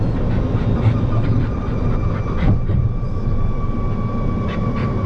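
Golf cart driving along: a steady running rumble of motor and tyres with a thin, steady whine above it, and a single knock about two and a half seconds in.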